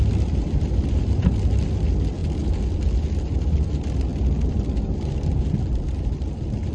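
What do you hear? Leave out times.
Plow truck driving, heard from inside the cab: a steady low engine and road rumble.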